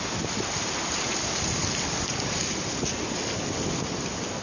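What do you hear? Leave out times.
Shallow surf washing up a sandy beach, a steady hiss and rush of water, with wind buffeting the phone microphone in low rumbles.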